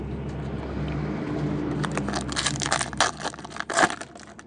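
Foil trading-card pack wrapper crinkling and crackling as it is ripped open by hand. It builds to a burst of sharp crackles in the second half.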